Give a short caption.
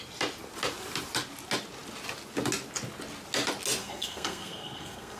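Spoons and forks clinking and scraping against ceramic plates: scattered, irregular sharp clicks.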